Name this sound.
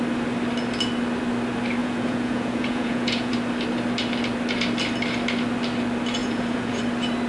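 engine gears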